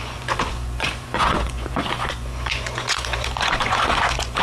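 Plastic packaging crinkling as it is handled, in irregular short crackles that come thicker toward the end.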